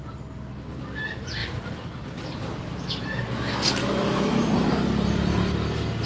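Honda XRM110 single-cylinder four-stroke engine kicked over with a sharp knock about three and a half seconds in, then catching and running on a newly wired four-pin Skygo CDI. Birds chirp throughout.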